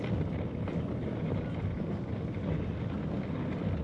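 Outdoor street ambience: a steady low rumble of wind on the microphone of a handheld camera being walked along a pavement, with faint street noise.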